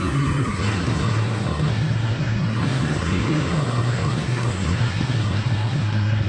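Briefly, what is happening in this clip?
Lo-fi black/funeral doom metal: a dense, loud wall of heavily distorted guitar over low droning bass.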